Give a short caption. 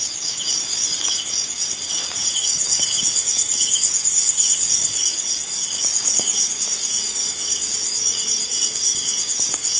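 Night chorus of crickets and other insects.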